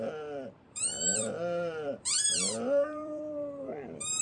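A squeaky dog toy squeaked three or four times, each squeak answered by a Siberian husky's long, wavering howling calls that rise and fall in pitch, the longest about midway. The husky howls in response to the toy's squeaking.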